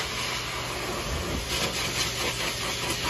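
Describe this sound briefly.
Pet grooming blow dryer blowing air over a wet dog's coat.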